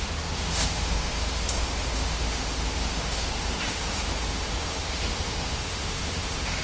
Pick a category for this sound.
Soundscapes > Nature